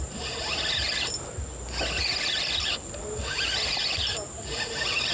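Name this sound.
fishing reel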